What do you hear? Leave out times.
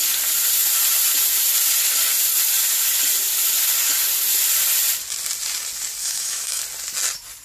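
Sliced okra frying in hot oil in a wok.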